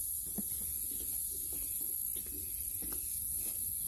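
Steady marsh ambience: a low rumble with a constant high hiss, and a couple of faint knocks.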